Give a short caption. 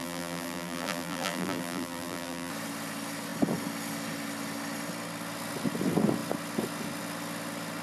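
2018 Massey Ferguson 1526 compact tractor's three-cylinder diesel engine running steadily as the tractor drives slowly.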